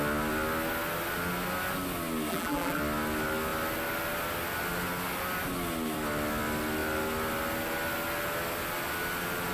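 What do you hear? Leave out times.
Yamaha Y15ZR's 150 cc single-cylinder four-stroke engine with an aftermarket Uma Racing exhaust, run up through the gears on a chassis dyno. The revs climb and drop sharply at each of about four upshifts, hold high.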